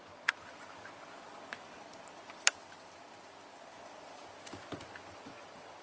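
Sparse sharp clicks and light knocks of a small toy ball dropped and batted about by a cat on a hardwood floor: two louder clicks in the first three seconds, then a short cluster of duller knocks about five seconds in.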